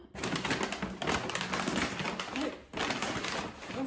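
Brown paper grocery bag rustling and crinkling as groceries are handled and pulled out of it, in two stretches of dense, crackly handling noise.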